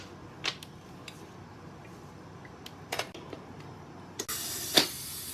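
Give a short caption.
Thomas & Friends wooden toy trains and wooden track handled and rolled: a handful of scattered sharp wooden clicks and knocks.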